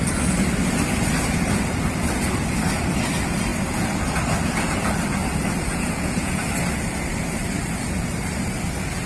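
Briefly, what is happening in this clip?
Empty container flat wagons of a freight train rolling past on the rails, a steady rumble of wheels on track.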